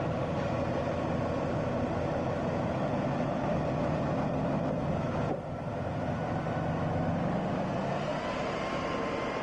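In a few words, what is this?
truck engine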